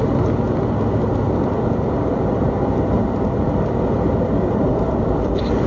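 Steady in-cabin drone of a 2013 Subaru WRX STI under way, dominated by driveline vibration carried through stiff aftermarket suspension bushings. This bushing vibration is much louder than the car's quiet Milltek cat-back exhaust. A brief hiss comes at the very start.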